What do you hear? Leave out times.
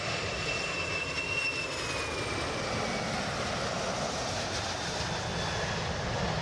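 Large airplane's engines running loud and steady.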